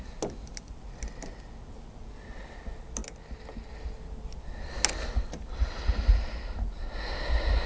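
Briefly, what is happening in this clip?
Scattered sharp clicks and light metal rattles from a homemade locking-pliers (vise grip) door-skin tool being handled and fitted onto the edge of a car door.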